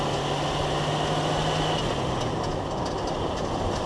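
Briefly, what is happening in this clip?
Jeep Wrangler YJ driving, heard from under the vehicle.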